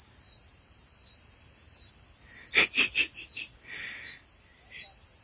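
Crickets chirring steadily in the night scrub, a faint continuous high-pitched band. About three seconds in comes a quick run of five or six sharp clicks.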